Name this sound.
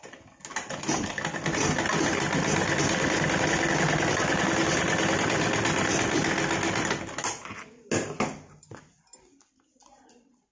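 sewing machine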